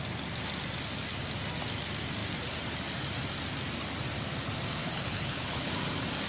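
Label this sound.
ambient noise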